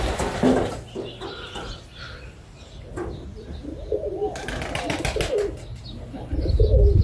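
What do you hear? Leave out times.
Domestic pigeons cooing over and over, with loud bursts of wing flapping.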